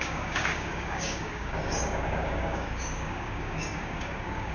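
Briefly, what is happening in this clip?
Bulldozer's diesel engine running with a steady low rumble.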